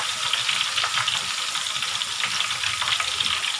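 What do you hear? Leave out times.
Tofu cubes deep-frying in a wok of hot oil, sizzling hard after a splash of their soaking water and stirred now and then with a strainer. The sizzle slowly dies down as the water boils off and the tofu dries.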